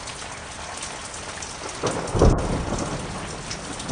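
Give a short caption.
Heavy rain falling steadily.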